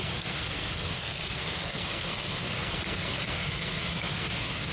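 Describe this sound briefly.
Water splashing and trickling in a small rock pool as a hand stirs it, a steady watery wash with scattered small drips.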